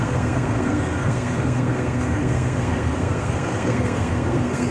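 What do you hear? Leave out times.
Freight train cars rolling steadily past through a grade crossing: an even, continuous noise of steel wheels running on the rails.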